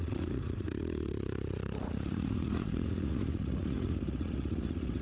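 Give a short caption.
Trail motorcycle engine revving up and down under load, with clattering and scraping as the bike works over rough ground.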